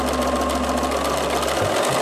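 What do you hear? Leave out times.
Bernina 770 QE computerised sewing machine stitching a straight seam through cotton at a fast speed, described as extremely fast.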